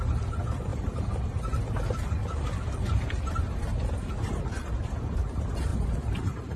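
Golf cart running along, a steady low rumble with a few faint clicks and rattles.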